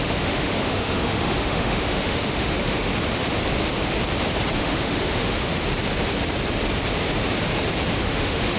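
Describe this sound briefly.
Steady, unbroken rush of fast-flowing water, like a stream or small waterfall close by.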